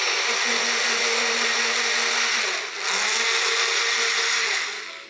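Small personal blender with a red motor base and push-down cup running, its motor whirring steadily as it blends buttermilk. It eases briefly about three seconds in, runs on louder, then winds down near the end.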